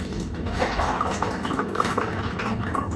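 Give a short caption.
Ice water trickling and dripping faintly as it is poured slowly from a plastic measuring pitcher into a glass measuring cup, the ice held back in the pitcher.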